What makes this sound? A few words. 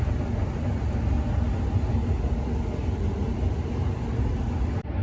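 rumble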